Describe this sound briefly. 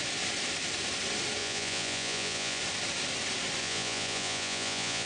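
Tropical rainforest stream running fast over boulders: a steady rush of white water.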